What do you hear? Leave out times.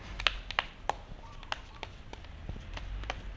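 A deck of tarot cards being handled and shuffled by hand.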